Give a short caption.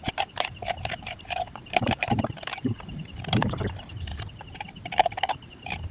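Metal spoon scraping the soft flesh out of a young green coconut shell.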